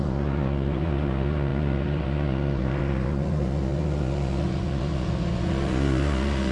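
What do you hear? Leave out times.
Yamaha Bravo two-stroke snowmobile engine running at a steady cruising speed under way.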